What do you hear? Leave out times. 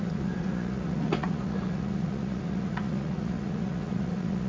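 Steady low electrical-sounding hum, with a few faint light clicks as hands work on the open laptop.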